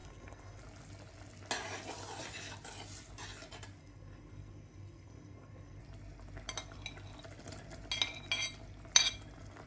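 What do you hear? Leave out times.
A metal spoon stirring curry in a stainless steel pot, with scattered sharp clinks of the spoon and lid against the pot.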